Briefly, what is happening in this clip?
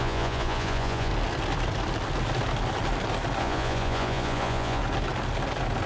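Heavy rain pelting a car's roof and windshield, heard from inside the moving car as a dense, steady hiss over the low rumble of the car.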